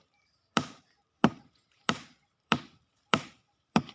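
Hatchet chopping into the rotten, fibrous base of a fallen coconut palm trunk: about seven sharp strikes, roughly one and a half a second, each dying away quickly.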